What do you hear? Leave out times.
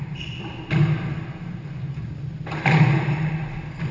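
Squash ball being struck by rackets and hitting the court walls during a rally.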